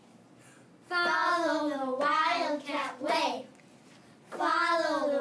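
Three children singing together in unison: two sustained sung phrases, the first starting about half a second in, the second starting near the end.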